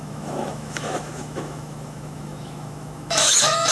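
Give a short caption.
A low steady hum at low level.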